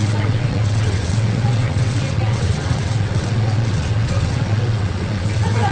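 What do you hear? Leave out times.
Steady low hum of an idling vehicle engine, with faint murmured talk over it and a few short knocks.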